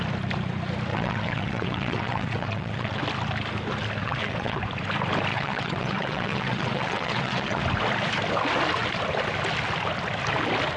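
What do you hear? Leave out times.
Shallow river water running and splashing around wading feet, over a steady low hum.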